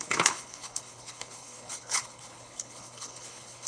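Palette knife mixing white and black acrylic paint in a palette tray: faint scattered taps and scrapes, with one brief louder clack about half a second in. A steady low electrical hum runs underneath.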